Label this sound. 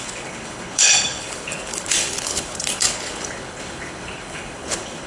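murukku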